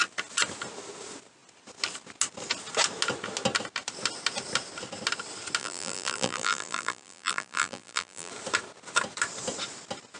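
Irregular light clicks and taps of small parts and a screwdriver being handled while working on an RC truck.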